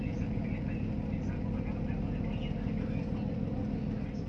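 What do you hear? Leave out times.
Steady drone of a passenger boat's engine, heard first from inside the cabin.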